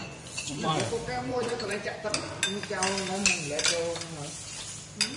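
Spoons and forks clinking and scraping against china plates and bowls during a meal, over low background talk.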